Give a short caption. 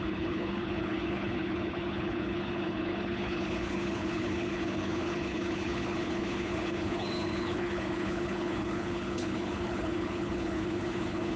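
100-watt laser cutter running as it cuts an MDF sheet.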